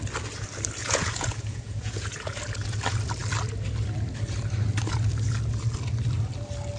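A wet sand-cement chunk being squeezed and crumbled by hand in a tub of water: irregular gritty crunches and crackles, with splashes and trickling as the wet pieces drop back into the water. A steady low hum runs underneath.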